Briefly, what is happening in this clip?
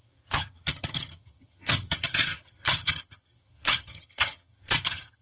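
Acer Revo mini PC being smashed on concrete.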